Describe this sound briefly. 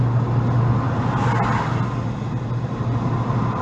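Steady engine and road noise heard inside a moving car.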